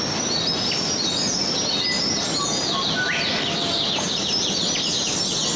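Outdoor ambience of many birds chirping in quick, high, repeated notes, with a few lower whistles around the middle, over a steady hiss.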